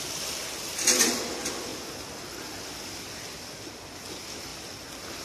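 Pool water splashing and churning from a swimmer's dive entry off a starting block, with a brief louder burst about a second in, then settling to a steady hiss of rippling water.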